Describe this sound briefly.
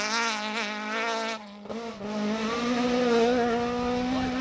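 Toyota rally car's 1600cc four-cylinder engine revving hard to high rpm under full acceleration, its pitch climbing through each gear and dropping at each upshift, several times over.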